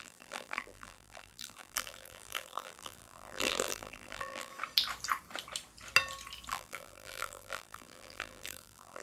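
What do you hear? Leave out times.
Close-up eating sounds: a person chewing kimchi, noodles and kimbap, with a steady run of small wet clicks.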